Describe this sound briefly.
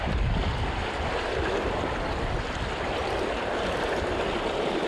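Fast river water rushing and splashing around a wading angler's legs.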